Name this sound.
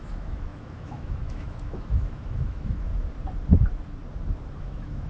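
wind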